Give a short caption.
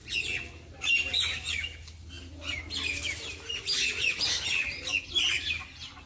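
Munia chirping.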